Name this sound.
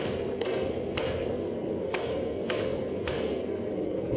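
gunshot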